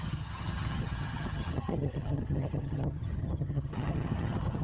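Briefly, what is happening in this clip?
Heavy wind buffeting the microphone of a phone held by a pillion rider on a moving motor scooter, with the scooter running underneath it.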